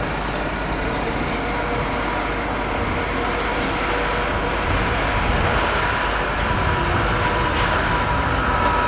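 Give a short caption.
British Rail class 86 AC electric locomotive and its train running slowly over station pointwork.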